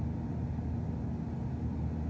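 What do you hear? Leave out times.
Truck's diesel engine and tyre noise heard from inside the cab at highway speed.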